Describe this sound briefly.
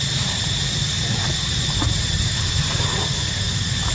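Steady, unbroken high-pitched drone of insects, over a constant low rumble.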